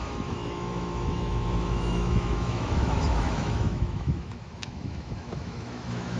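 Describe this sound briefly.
Outdoor air-conditioner condenser units running, including a brand-new Concord unit: a steady low hum with fan noise, its strength changing several times as the microphone moves from unit to unit.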